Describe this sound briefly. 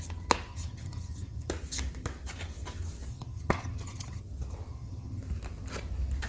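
Tarot cards being handled and laid down: scattered soft clicks and taps, with a few sharper ones, over a low steady hum.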